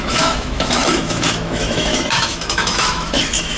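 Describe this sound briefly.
Thin metal steamer pot parts, the perforated steamer tier and lid, clinking and clattering against each other as they are handled, in several separate rounds of clatter.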